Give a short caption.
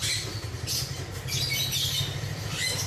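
African lovebird chicks calling: clusters of short, high-pitched raspy chirps and squawks that come and go throughout, over a steady low hum.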